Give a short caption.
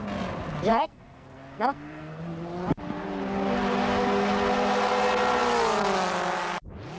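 Racing car engines passing one after another, each engine note sliding down in pitch as the car goes by, with a few quick rising revs. The sound breaks off abruptly several times, as at film splices.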